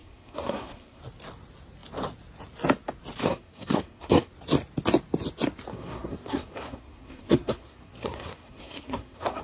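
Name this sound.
digging tool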